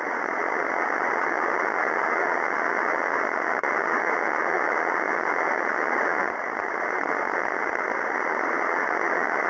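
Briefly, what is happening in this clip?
Steady hiss of a 2 m band (144 MHz) radio receiver in upper-sideband mode, with no signal standing out above the noise: the aircraft-scatter reflection is too weak to decode. The noise dips briefly a few times.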